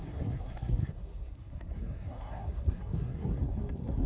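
Wind buffeting the microphone as a low, uneven rumble, with a few faint clicks.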